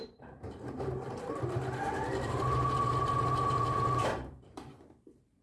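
Bernette b38 computerized sewing machine stitching through fabric: its motor whine rises in pitch as it speeds up, runs steadily for a couple of seconds, then stops suddenly about four seconds in, with a few light clicks before and after.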